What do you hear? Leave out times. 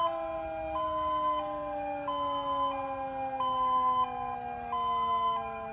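Fire truck sirens.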